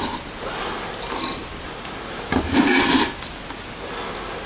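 Kitchen knife blade scraping chopped green onions across a wooden cutting board, one brief scrape about two and a half seconds in.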